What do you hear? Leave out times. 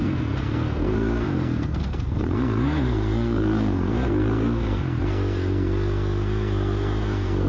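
KTM 450 single-cylinder four-stroke dirt bike engine under way, heard up close from the bike itself, its pitch rising and falling over and over as the throttle is opened and rolled off.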